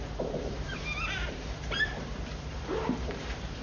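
Dry-erase marker writing on a whiteboard: a few short, high squeaks as the strokes are drawn, with light taps of the marker against the board.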